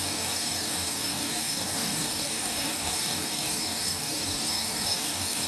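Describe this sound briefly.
Simple bench-mounted table saw ripping a plank lengthwise. Its blade spins free with a steady whine.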